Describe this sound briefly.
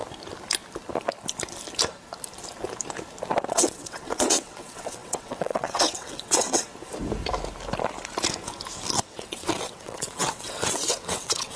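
Close-miked chewing and biting of braised beef tendon: a steady stream of irregular mouth smacks and clicks.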